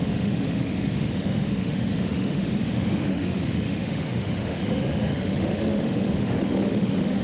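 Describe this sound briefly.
Tatra KT3UA tram running between stops, heard from inside the passenger car: a steady rumble of wheels on rails.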